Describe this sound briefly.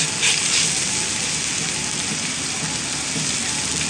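Beef steak sizzling in a hot nonstick frying pan with garlic cloves, a steady high hiss.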